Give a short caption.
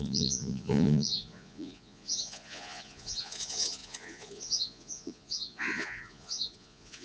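Dry gritty sand-cement and small stones crunching and rustling under the fingers as hands sift and crumble them in a clay bowl.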